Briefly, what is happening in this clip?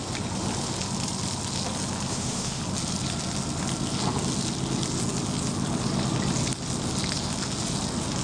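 Food frying in a pan over a wood campfire, sizzling steadily, with small crackles from the burning wood.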